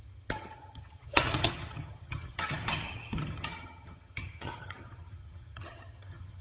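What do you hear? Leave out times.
Badminton rallies.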